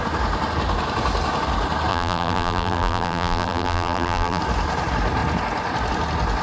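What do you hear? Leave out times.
Single-cylinder diesel engines of walk-behind two-wheel tractors running steadily under load in a flooded paddy.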